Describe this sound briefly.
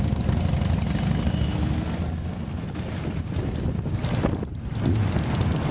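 Motorcycle engine running steadily under way, heard from the pillion seat amid the other motorcycles of a group ride, with wind noise over the microphone.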